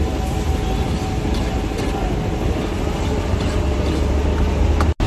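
Liver frying in oil in an open karahi over a wood fire, a steady sizzle. It cuts out for an instant near the end.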